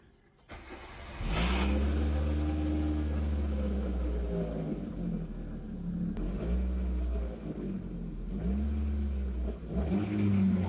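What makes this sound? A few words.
car engine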